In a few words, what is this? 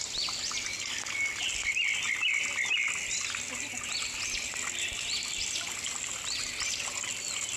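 bird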